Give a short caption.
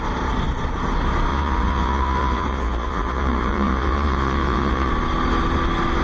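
Racing go-kart engine at speed, its pitch climbing along the straights and falling as it slows for corners.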